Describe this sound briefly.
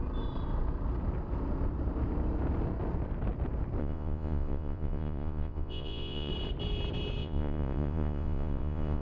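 Motorcycle riding through traffic: a steady rumble of wind and engine is heard throughout.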